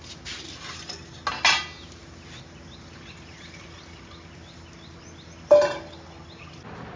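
Metal kitchen utensils being handled: two clanks, one about one and a half seconds in and a louder one about five and a half seconds in, each ringing briefly.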